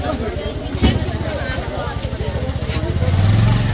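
A motorcycle engine running close by, its low even beat growing louder near the end, over the chatter of a market crowd. A sharp knock sounds about half a second in.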